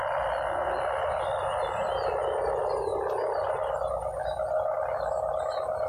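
Sendaren (kite hummer) of the 'mesin brujul' type on a large winged kite, buzzing in the wind as a steady, rattling drone. Its pitch sinks a little mid-way and rises again near the end as the wind on the kite changes.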